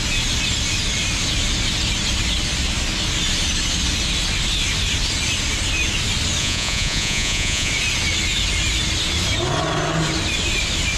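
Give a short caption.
Dense, continuous chatter of a large flock of hundreds of birds gathered at a communal roost, over steady traffic rumble.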